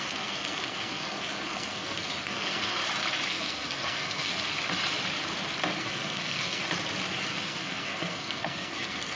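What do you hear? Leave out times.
Raw chicken pieces sizzling in hot oil with fried onions in a karahi, stirred with a wooden spatula that clicks and scrapes against the pan.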